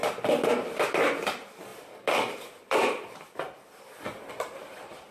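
Flat cardboard mailer being handled and opened on a table: a string of short knocks, scrapes and rustles of cardboard, with two louder ones a little past halfway.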